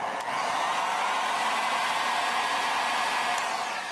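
Heat gun blowing hot air to shrink heat-shrink tubing on small wires: a steady rushing blow that dies away near the end.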